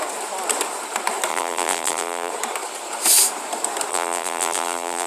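Ride-on 1-inch-scale miniature train rolling along its small-gauge track: steady running noise with the wheels clicking and clattering irregularly over the rails, and a short hiss a little past three seconds in.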